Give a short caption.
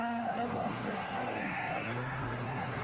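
Big-block Ford V8 engines of 4x4 mud-racing trucks running on a dirt track, a steady drone.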